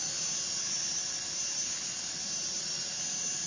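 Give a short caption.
CopterX 450 electric RC helicopter in flight: a steady high whine from its brushless motor and gears over the buzz of the spinning rotor blades.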